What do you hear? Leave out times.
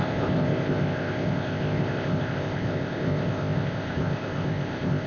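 Steady low machine hum with a slight even pulse, over a background hiss.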